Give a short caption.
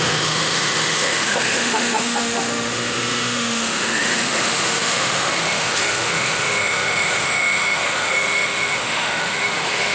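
Corded electric leaf blower running.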